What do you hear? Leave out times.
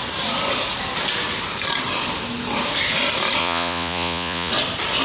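A barnful of crated pigs making a loud, continuous din of calls at feeding time, while feed is being scooped out to them.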